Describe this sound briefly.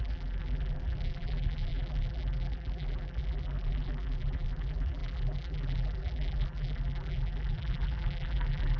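Street traffic ambience: a steady low rumble of road noise.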